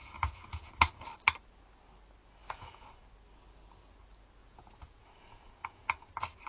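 Kitchen knife slicing a long green chili on a wooden cutting board, each cut a sharp click of the blade against the board. The cuts come at about four a second, stop for about four seconds, then start again near the end.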